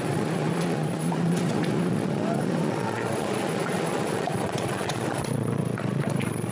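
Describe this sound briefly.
A motor or engine running steadily with a low hum, under a noisy background with scattered clicks and knocks.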